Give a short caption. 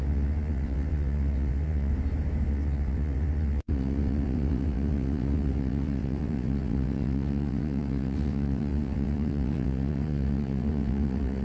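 Steady low engine drone and road rumble of a moving bus, heard from inside the cabin.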